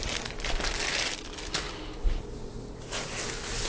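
Thin plastic bags crinkling as they are handled and moved: a run of small crackles, busiest in the first two seconds.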